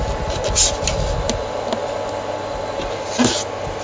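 Hands sliding and pressing a foam part into place on a wooden machine bed: soft rubbing, with two light knocks about a second in and near the end, over a faint steady hum.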